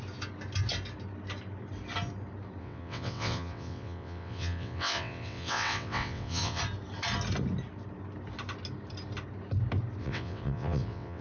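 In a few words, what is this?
metal tools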